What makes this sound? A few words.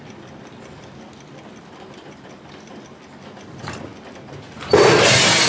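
falling books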